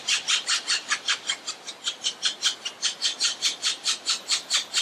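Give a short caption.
Black woodpecker nestlings begging at the nest hole.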